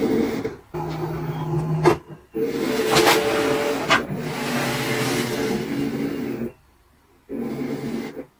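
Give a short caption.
Cricut Explore 3 cutting machine's motors whirring as the rollers draw in a sheet of Smart Vinyl and measure its length. The motor sound comes in several runs separated by short, abrupt gaps, with a few clicks.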